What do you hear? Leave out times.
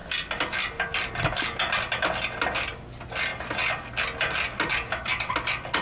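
Hand ratchet wrench clicking as it turns a nut on a bull-bar light-mount bracket.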